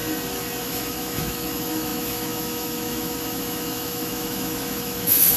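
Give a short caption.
Steady electrical mains hum.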